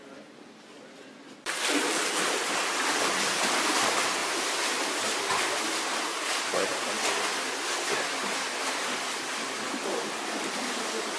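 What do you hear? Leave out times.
Swimmers splashing in an indoor pool.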